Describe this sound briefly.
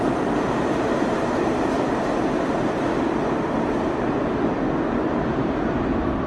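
New York City subway train running through the station on a far track without stopping.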